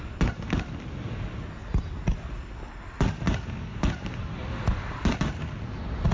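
Aerial firework shells bursting overhead: a dozen or so sharp booms at uneven intervals, some in quick pairs, bunching together near the end.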